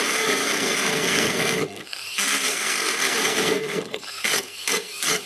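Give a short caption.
Dremel-type rotary tool with a thin cut-off disc cutting into the metal frame of a small circuit breaker.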